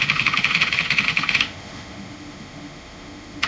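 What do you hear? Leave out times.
Zalman ZM-K900M mechanical gaming keyboard.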